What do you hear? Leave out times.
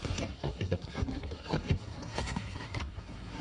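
Irregular knocks and scrapes of roofers' hand tools working on a roof during a shingle tear-off, over a low steady rumble.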